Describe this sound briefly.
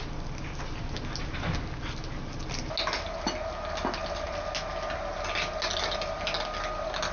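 A cat chewing a piece of chicken breast held in a hand.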